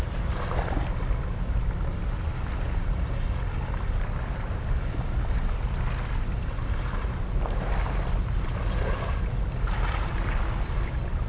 Molo, Punto Franco Nord, Trieste, Italy - at ground level
with ears (mics) close to the dock in massive white stones